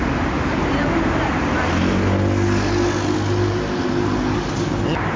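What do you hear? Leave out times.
Road traffic noise on a city street.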